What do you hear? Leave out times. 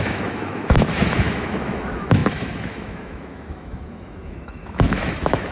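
Aerial fireworks going off: irregular sharp bangs of bursting shells.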